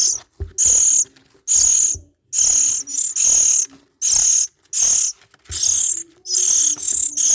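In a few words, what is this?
myna chick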